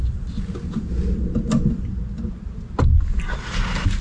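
A light knock about one and a half seconds in and a louder thump about three seconds in, over a low rumble of handling noise.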